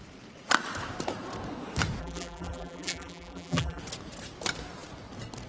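Badminton rally: racket strings striking the shuttlecock in sharp cracks, about four of them, each a second or more apart, with fainter taps from footwork on the court in between.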